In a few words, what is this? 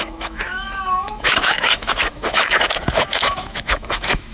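cat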